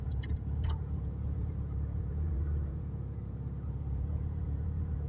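Inside the cabin of a Honda Civic EK hatchback with a K24A2 engine swap: engine and road noise as a steady low hum with no revving, and a few light clicks about half a second in.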